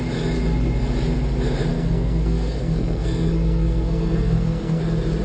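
A steady low droning hum made of several held low tones, with faint soft taps recurring about every three quarters of a second.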